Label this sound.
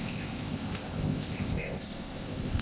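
bird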